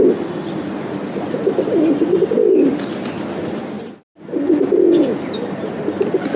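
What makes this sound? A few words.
dove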